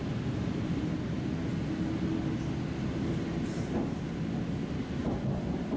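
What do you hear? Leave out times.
EP2D electric multiple unit running between stations, heard from inside.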